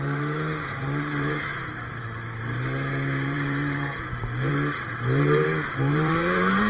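Polaris Indy snowmobile's two-stroke engine revving up and easing off again and again under the throttle while the sled is ridden, with a longer climb in revs near the end, over a steady rushing hiss.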